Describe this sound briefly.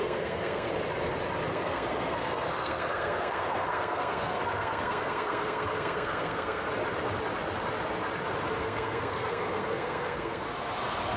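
O gauge model passenger cars rolling past close by, a steady rumble of metal wheels running on the track.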